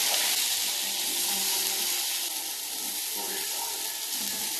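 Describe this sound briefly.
Potato strips sizzling in hot oil in a steel kadai while being stirred, with a few clicks of the stirring utensil against the pan.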